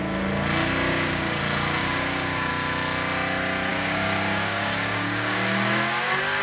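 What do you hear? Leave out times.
Twin-turbocharged 427 cubic-inch Dart-block LS V8 of a 1961 Buick Skylark, heard from inside the cabin, making a wide-open-throttle pull on a hub dyno.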